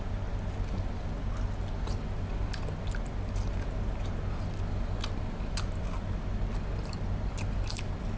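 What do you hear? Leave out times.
A person eating pork ribs braised in coconut water close to the microphone: irregular biting and chewing clicks over a steady low hum.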